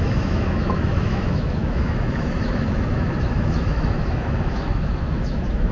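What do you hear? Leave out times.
Steady low rumble of outdoor harbourside ambience.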